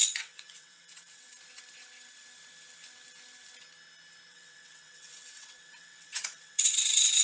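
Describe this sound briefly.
Stick-welding arc crackling in short runs as welds are laid on a square steel tube.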